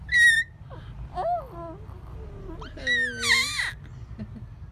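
A baby cooing and squealing in a few short bursts: a high squeal near the start, a lower falling coo, then a longer, louder squeal about three seconds in.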